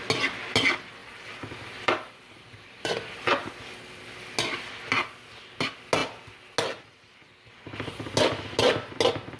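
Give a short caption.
Onions, ginger, garlic and fresh tomatoes sizzling in hot oil in a metal wok.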